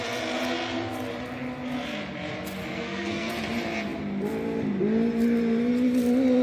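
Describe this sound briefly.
A racing car's engine on a dirt track, revving up and down as it goes around the circuit.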